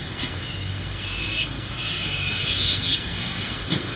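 Street traffic: vehicles passing at low speed over a steady low hum, with a couple of faint clicks.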